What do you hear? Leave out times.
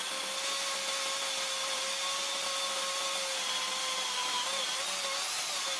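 Dnipro-M DSE-24DS electric chainsaw on a homemade sawmill, ripping a walnut log lengthwise into boards. The motor and chain run with a steady whine that dips briefly in pitch now and then as the cut loads it.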